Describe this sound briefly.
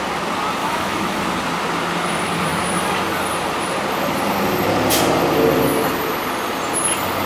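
NJ Transit NABI 40-SFW city bus's diesel engine running as the bus pulls slowly away from the curb.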